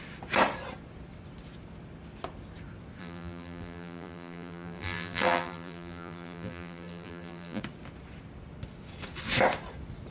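Chef's knife slicing through a peeled white onion and knocking on a wooden cutting board three times, about four seconds apart. Each knock comes at the end of a brief crisp crunch of the blade through the onion, with a few faint clicks in between.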